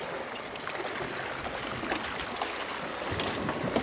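Steady wash of sea water and wind around a small open fishing boat, with a few faint knocks as a yellowfin tuna is hauled over the gunwale onto the deck.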